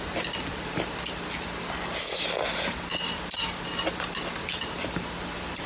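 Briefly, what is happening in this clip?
Chopsticks clicking and scraping against a ceramic plate.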